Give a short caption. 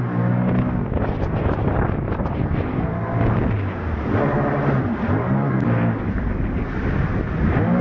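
Sea-Doo Spark Trixx jet ski's three-cylinder Rotax engine running hard, its pitch rising and falling again and again as the throttle is worked through tight carving turns. The rush of water spray runs over it.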